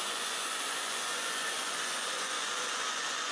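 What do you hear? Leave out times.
Railway noise in a station train shed.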